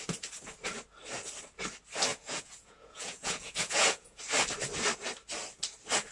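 A boxer's sharp, hissing exhales, forced out in quick irregular bursts as he throws punches in gloves.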